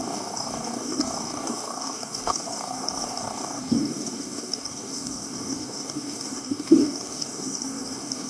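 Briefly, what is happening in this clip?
Underwater ambience picked up by a camera below the surface: a steady crackling and clicking with short bubbly gurgles.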